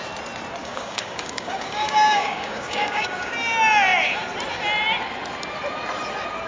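Baseball players' voices calling out across the field: several drawn-out shouts with rising and falling pitch, the loudest about three and a half seconds in, over a general hubbub with a few sharp clicks.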